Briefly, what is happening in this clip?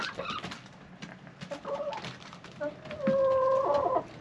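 A flock of hens clucking and calling while feeding.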